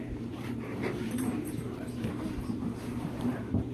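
Alaskan Malamute whining faintly over a steady low hum, with a single soft knock near the end.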